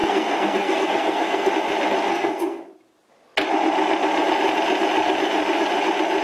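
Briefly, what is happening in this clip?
Small metal lathe cutting a screw thread under power.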